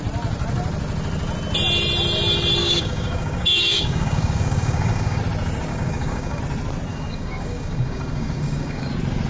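Road traffic running past, with a vehicle horn honking twice: a held blast about one and a half seconds in lasting about a second, then a shorter, louder one about three and a half seconds in.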